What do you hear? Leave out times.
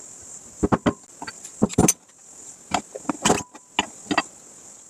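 Metal espresso tools handled on a counter: scattered clicks and taps from the dosing cup, dosing funnel and portafilter, over a steady high-pitched whine.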